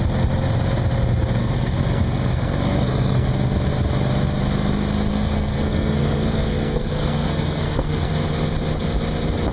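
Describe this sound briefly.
Tow boat's engine accelerating hard from a deep-water start to barefoot skiing speed.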